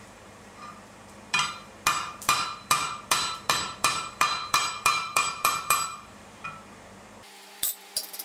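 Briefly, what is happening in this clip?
Hand hammer striking a hot steel bar over the anvil horn, each blow with a short metallic ring, curling the bar's end into a scroll.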